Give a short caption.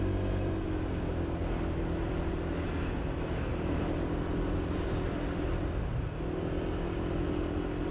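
Honda PCX 125 scooter's single-cylinder four-stroke engine running under way.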